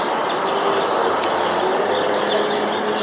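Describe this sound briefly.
Outdoor city background.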